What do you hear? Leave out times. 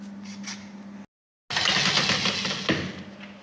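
Handheld power drill driving a screw through a small plastic bracket into a wooden post. It runs in loud spells.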